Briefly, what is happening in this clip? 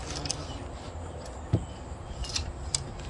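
Outdoor ambience.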